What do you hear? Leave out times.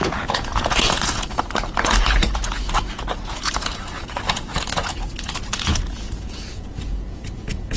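Trading-card packaging being handled: a cardboard box and plastic wrap rustling, and a foil card pack being torn open, with scattered crinkles and sharp clicks.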